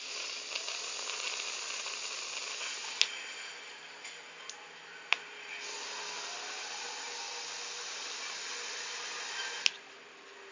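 3D dripper rebuildable atomizer on a Nemesis clone mod being vaped: two long draws of about three to four seconds each, a steady hiss and sizzle of the firing coil and the air pulled through it, with a few sharp clicks between them.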